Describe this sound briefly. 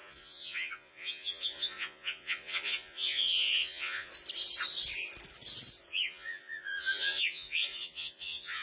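Brown-chested jungle flycatcher (sikatan londo) singing vigorously: a long, varied run of quick chattering and trilling phrases with only brief pauses.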